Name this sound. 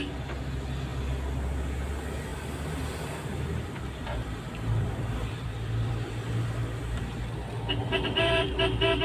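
vehicle horn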